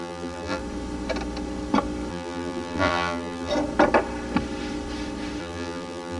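Steady hum with scattered small clicks and knocks of food and plates being handled on a kitchen counter, and a short rustle about three seconds in.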